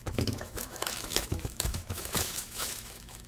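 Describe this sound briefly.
Foil trading-card pack wrappers being torn open and crinkled by hand: irregular sharp crackles throughout.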